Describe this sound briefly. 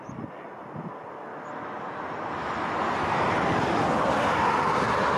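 Airbus A330-200's twin jet engines running at taxi power as the airliner rolls along the taxiway, a steady jet rumble with a whine.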